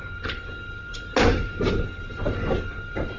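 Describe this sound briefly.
Scattered knocks and clicks of people and objects moving in a room.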